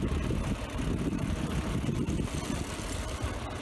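Wind buffeting the microphone of a camera carried on a moving bicycle: a steady, loud low rumble.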